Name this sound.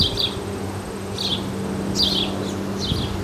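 bird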